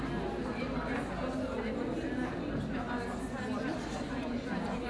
Charlottenburg, Berlin, Deutschland - wartenummer eins